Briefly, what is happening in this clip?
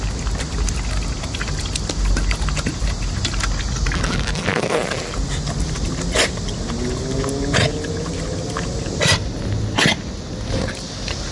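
Welsh corgi drinking water from a plastic bottle held to its mouth.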